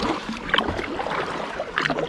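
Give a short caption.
Kayak paddle strokes in calm water: the blades dipping and pulling, with steady splashing, dripping and trickling close by and no even rhythm.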